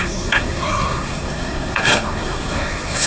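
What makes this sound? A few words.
knife chopping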